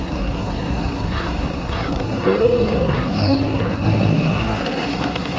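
Small motor scooter engine running steadily, with birds chirping repeatedly over it. A short honk-like call, the loudest sound, comes a little after three and a half seconds in.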